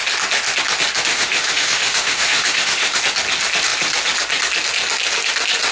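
Ice rattling hard inside a stainless steel cocktail shaker being shaken vigorously: a fast, even rattle that doesn't let up.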